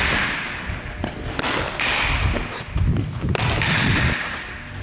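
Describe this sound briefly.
Baseball fielding sounds: a series of dull thumps and sharp knocks as a ball is fielded off artificial turf into a leather Wilson A2K 1786 infield glove.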